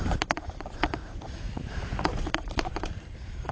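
Mountain bike riding fast down a muddy dirt singletrack: many sharp, irregular clicks and clatters of the bike rattling over bumps, over a steady low rumble of tyres and wind.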